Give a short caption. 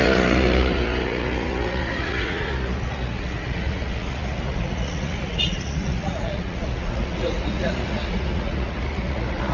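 City street traffic at a junction: a continuous low rumble of cars and motorbikes.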